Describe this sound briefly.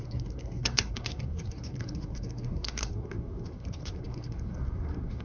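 Siberian chipmunk gnawing and chewing a slice of pumpkin held in its paws.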